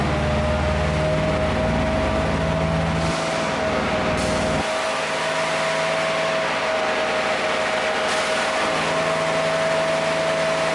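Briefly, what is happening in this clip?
1995 International 4900 vacuum truck running its vacuum pump: a loud, steady mechanical whine over a low engine hum.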